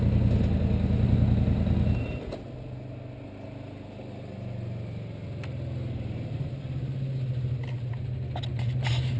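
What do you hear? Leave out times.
ATV engine running at low speed and idling, with a steady low hum.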